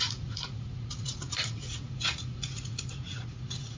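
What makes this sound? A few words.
scissors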